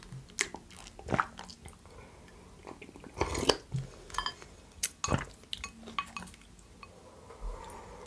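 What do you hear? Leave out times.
Close-miked eating: chewing with irregular soft wet clicks and smacks, and sips of tom yum broth drunk straight from the bowl.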